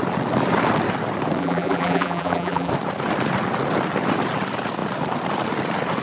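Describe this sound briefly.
A car driving on a rain-soaked highway.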